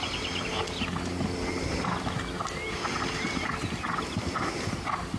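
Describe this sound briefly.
A horse cantering on grass.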